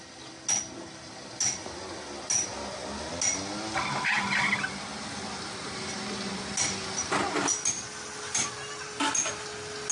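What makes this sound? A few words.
lathe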